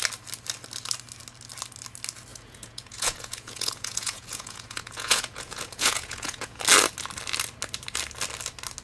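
Plastic foil wrapper of a Pokémon trading card booster pack crinkling and tearing as it is opened by hand and the cards are slid out, in irregular crackles with a few louder rips.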